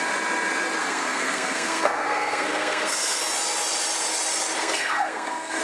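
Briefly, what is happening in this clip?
Electric miter saw running at full speed and cutting a 7 mm laminate floor plank in half.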